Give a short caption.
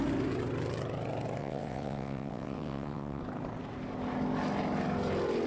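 Radial engines and propellers of T-6 Texan and BT-13 Valiant warbirds running overhead in formation, a steady drone.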